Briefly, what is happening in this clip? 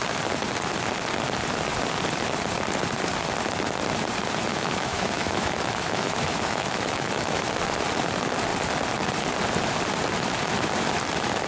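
Muddy floodwater of a mountain stream in a flash flood rushing over boulders, a dense, steady rushing that grows slowly louder.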